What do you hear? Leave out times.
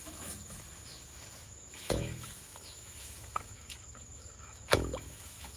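Muddy water sloshing and splashing as someone wades and grabs in a shallow puddle.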